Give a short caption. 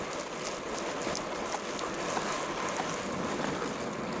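Wind rushing over the microphone with the steady road noise of a loaded touring bicycle being ridden.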